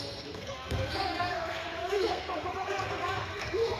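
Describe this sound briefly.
A basketball bouncing on a hardwood gym floor during play, with repeated thumps, amid shouting voices of players and spectators in a large echoing gym.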